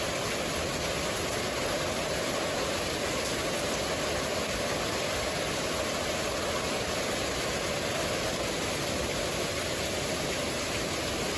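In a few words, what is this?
rain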